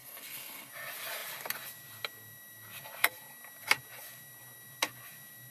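A handful of sharp plastic clicks from the seat-heater switches on a Toyota Corolla's centre console being pressed, loudest around the middle, with a faint rustle of the hand moving earlier.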